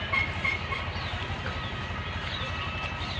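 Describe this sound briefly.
A steady low mechanical rumble with a fast, even pulse, from a distant engine or train, with short bird chirps scattered over it.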